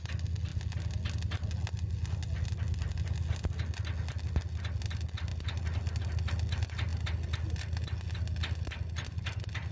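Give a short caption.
Stick (shielded metal arc) welding overhead on steel plate: the arc crackles steadily as the electrode burns. Under it runs a steady low hum.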